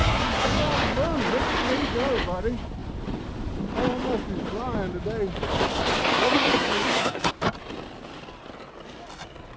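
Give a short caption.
Wind rushing over an action-camera microphone during a downhill snowboard run, with the board sliding and scraping over packed snow.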